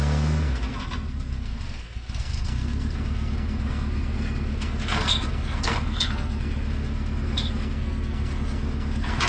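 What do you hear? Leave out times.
A truck engine idling.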